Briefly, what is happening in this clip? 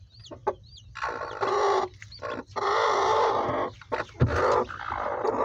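Aseel chickens clucking and squawking.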